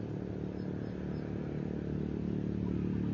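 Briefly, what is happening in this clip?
A distant engine hums at a steady pitch, growing gradually louder.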